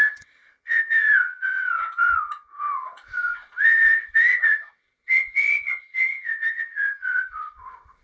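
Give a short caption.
Amazon parrot whistling a tune: a run of short, clear whistled phrases that glide up and down in pitch, with brief pauses between them.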